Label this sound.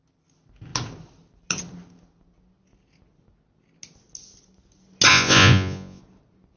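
scissors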